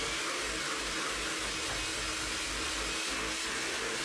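Electric kitchen mixer switched on and running steadily at one speed, mixing cake batter; loud, and starting abruptly right at the start.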